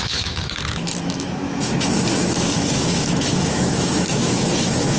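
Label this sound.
spray paint can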